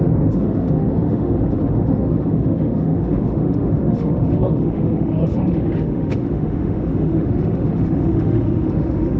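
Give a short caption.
Steady cabin noise of a jet airliner in cruise, heard inside the cabin: a loud, even rumble of the engines and the airflow. Faint voices come through in the first part.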